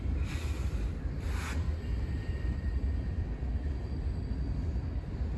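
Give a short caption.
Freight train rolling past: a steady heavy rumble of freight cars and a diesel locomotive at the rear of the train.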